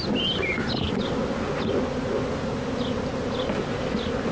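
Honey bees buzzing steadily around their hive, a colony irritated by powdered-sugar dusting. A few faint taps and a sharp click near the end come from a hive tool prying the tray out from under the screened bottom board, and short high chirps sound over the buzz.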